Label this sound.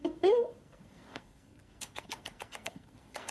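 puppy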